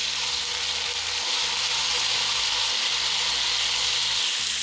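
Whole Pacific saury frying in oil in a frying pan, a steady high sizzle, while cooking wine is poured over the fish.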